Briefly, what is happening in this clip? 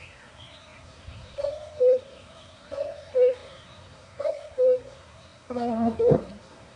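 Male common cuckoo calling "cuck-oo": two clear notes.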